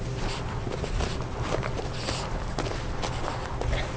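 Italian greyhound rolling and squirming on its back on a rug: its body rubbing over the carpet makes a scuffing, rustling sound, with scattered small clicks and taps.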